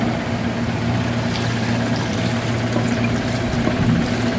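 Thick coconut cream pouring off a plate into a stainless steel mixing bowl, a soft steady liquid sound over a constant low hum.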